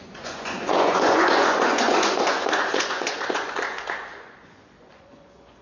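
Small audience applauding, starting about half a second in and dying away over the following few seconds.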